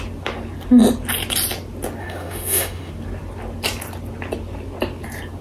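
Close-miked biting and chewing of a cheese-filled sausage: soft wet mouth sounds and scattered small clicks. One louder dull thump comes about half a second in.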